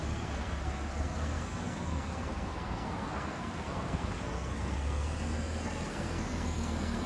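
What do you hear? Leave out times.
Street traffic: the engine hum of vehicles running close by.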